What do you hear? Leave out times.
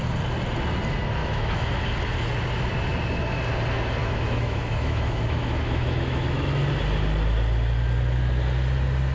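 1987 Kenworth C500 dump truck's CAT 3406B inline-six diesel running steadily at low revs as the truck creeps along.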